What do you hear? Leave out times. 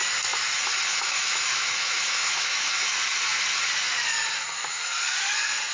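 LEGO EV3 robot race car's electric motors and plastic gears whining as it drives, the pitch wavering up and down as its speed changes.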